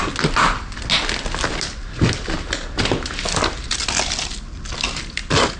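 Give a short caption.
Irregular crinkling and crunching of brittle debris, a dense run of small sharp crackles and clicks.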